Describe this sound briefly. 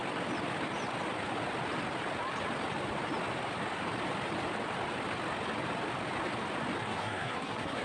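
River water rushing steadily over rocks and boulders, an even, unbroken splashing noise.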